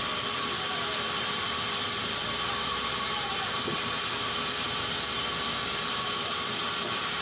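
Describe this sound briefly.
Sawmill band saw running and cutting lengthwise through a hardwood log.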